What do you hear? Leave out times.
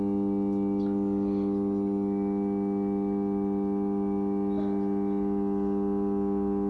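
Microwave oven transformer on 240 V mains humming steadily, its secondary loop of 35 mm² cable short-circuited through an M8 threaded rod so that the core carries a heavy short-circuit current.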